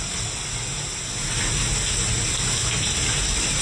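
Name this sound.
running water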